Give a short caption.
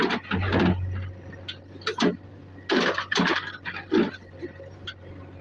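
JCB 3DX backhoe loader's diesel engine running steadily.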